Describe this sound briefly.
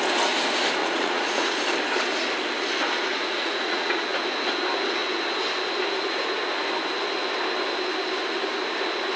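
Slow-moving train of an EF65 electric locomotive hauling a D51 steam locomotive rolling past.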